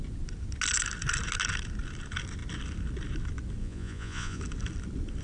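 Muffled sound recorded underwater by a submerged Water Wolf camera: a steady low rumble of water with scattered clicks and crackles, a cluster of them between about a half and one and a half seconds in.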